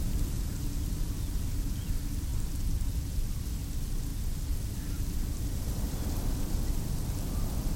Green Ln, Malton, UK - under a hedge ... wind ... snow showers ...
under a hedge ... wind ... snow showers ... xlr SASS to Zoom H5 ... bird calls ... crow ... yellowhammer ... skylark ... pheasant ... buzzard ... taken from unattended extended unedited recording ...
England, United Kingdom